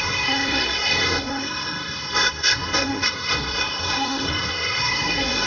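School bus horns honking: a long, steady horn blast held throughout, with other horns at different pitches sounding over it and a flurry of short toots in the middle.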